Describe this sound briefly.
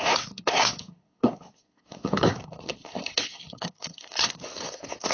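Plastic wrapping of trading-card boxes and packs being torn open and crinkled, in short, irregular crackles and rips.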